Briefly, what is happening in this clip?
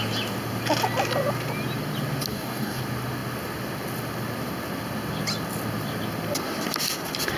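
Backyard hens giving a few faint, short calls over a quiet background.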